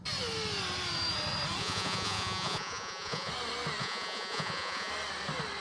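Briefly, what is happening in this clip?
Skil 12-volt cordless drill driving a scissor jack's screw through a socket to lift the car.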